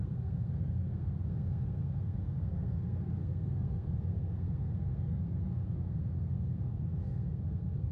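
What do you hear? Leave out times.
Cabin noise inside an Embraer 175 during take-off: its GE CF34-8E turbofans at take-off thrust give a loud, steady low rumble with a faint steady whine above it, through the take-off roll and into the climb.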